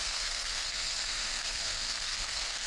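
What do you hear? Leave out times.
Cornstarch-coated prawns sizzling steadily as they sear in hot oil in a wok.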